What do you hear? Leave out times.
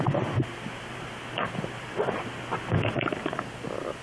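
Handling noise on a phone's microphone.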